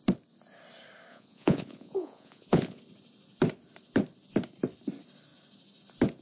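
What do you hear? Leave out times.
Claw hammer repeatedly striking a box.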